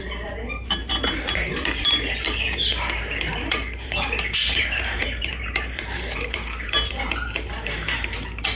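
Metal spoon stirring custard powder and liquid in a glass Pyrex measuring jug, with frequent irregular clinks and scrapes of the spoon against the glass. A brief loud rush of noise comes right at the start.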